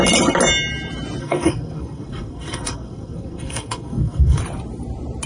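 Metal spoon clinking against a small glass bowl, the glass ringing briefly after a few sharp strikes just after the start, then lighter taps and scrapes as spices are spooned in and stirred, with a dull knock a little past four seconds and one more clink near the end.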